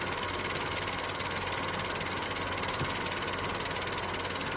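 Film projector running, its film-advance mechanism making a fast, even clatter with a steady hum beneath.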